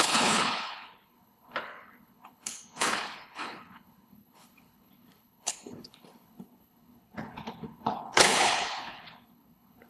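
Cordless impact wrench hammering in several short bursts, the longest about a second, loosening the bolts on the shaft of the front wheels of a rubber track unit, with sharp clanks of tools between.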